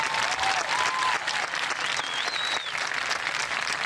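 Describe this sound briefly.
Stadium crowd applauding and cheering.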